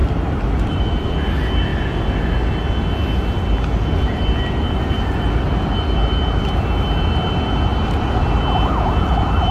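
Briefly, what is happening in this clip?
Steady city traffic rumble rising from the streets below.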